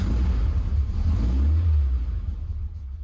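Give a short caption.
A VW split-screen bus's air-cooled flat-four engine being started after standing for a week.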